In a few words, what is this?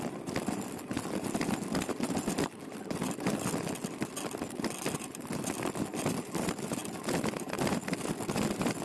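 bicycle ride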